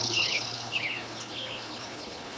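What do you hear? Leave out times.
Forest ambience: small birds giving many short, repeated chirps over a soft steady hiss.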